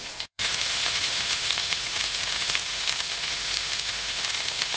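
Breaded chicken breasts frying in hot peanut oil in a cast-iron skillet: a steady, dense sizzle with fine crackling. It starts about half a second in, after a brief silence.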